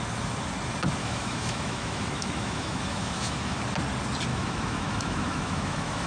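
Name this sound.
paint thickness gauge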